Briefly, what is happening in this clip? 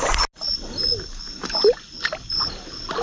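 Water sloshing and splashing as someone moves through shallow river water.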